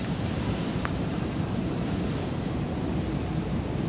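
Steady low rumbling noise with a hiss over it, broken by a few faint clicks in the first second or so.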